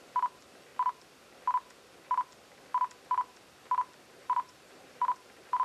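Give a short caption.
Nikon Z mirrorless camera's focus-confirmation beep.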